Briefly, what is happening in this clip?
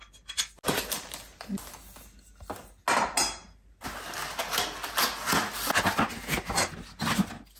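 Paperboard packaging being handled: crackling, clicking and rustling as a towel bar's box is folded open and the parts taken out, in several bursts with short pauses.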